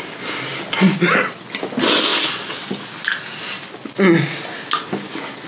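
A person chewing and eating a soft chocolate chip cookie, with wet mouth clicks and smacks. A few short voiced sounds come in between bites.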